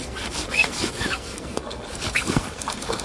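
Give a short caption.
A hooked fish splashing and thrashing at the water's surface as it is played in close on a feeder rod, water sloshing and dripping.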